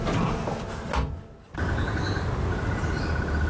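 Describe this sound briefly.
Metal clinks, knocks and scrapes on an oven's wire rack as a gloved hand lifts parts out, over a faint steady hum.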